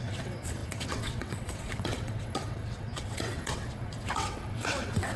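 Pickleball rally: paddles striking a hard plastic ball, a run of sharp pocks at uneven intervals, some faint and some loud, with the two loudest about half a second apart near the end.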